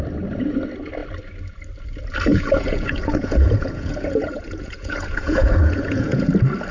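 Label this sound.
water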